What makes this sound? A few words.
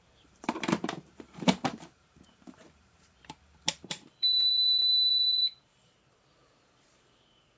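tap water, beeper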